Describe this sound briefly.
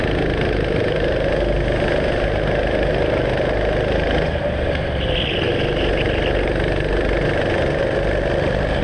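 Racing kart engine running hard on track, heard from a camera mounted on the kart, with another kart's engine close ahead.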